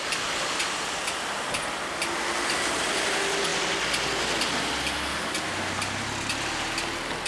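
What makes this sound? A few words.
level crossing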